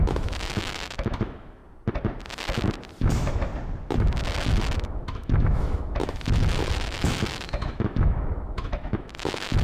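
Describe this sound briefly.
Fireworks display: aerial shells bursting in quick, overlapping succession, about a dozen booms, each trailing off in a hissing crackle.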